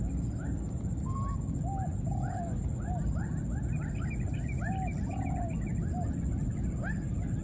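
Baby macaques calling over and over, mixing short arched coos with quick rising squeaks.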